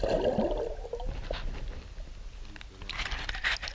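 Muffled water sloshing and bubbling picked up by a camera held underwater beside a released fish, turning to brighter splashing near the end.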